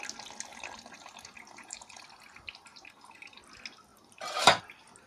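Water dripping and trickling from a freshly pressed, wet paper-and-sawdust fire brick into the press's drip tray, dense at first and thinning out. About four seconds in, a short, louder wet sound as the brick is lifted out of the mould.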